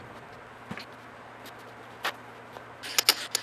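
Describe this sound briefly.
Metal hand tools and engine parts clinking and clanking as a partly dismantled engine on a stand is worked on.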